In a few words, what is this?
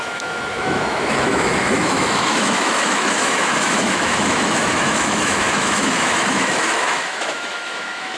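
train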